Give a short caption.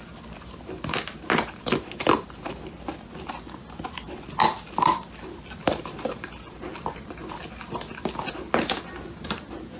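Old English Sheepdog puppy crunching and chewing a whole quail treat, its bones cracking in irregular crunches.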